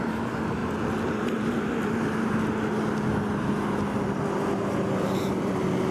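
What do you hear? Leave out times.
Road traffic on a city street: motor vehicles running past, with a steady low engine drone that slides slowly down in pitch.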